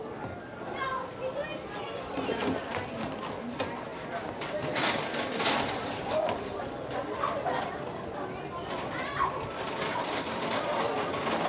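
Crowd chatter of many people talking around outdoor tables, with two short, loud bursts of noise about four and a half and five and a half seconds in.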